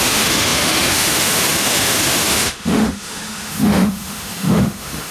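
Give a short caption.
BR Standard Class 5 4-6-0 steam locomotive No. 73129, with Caprotti valve gear, standing with a steady lower hum.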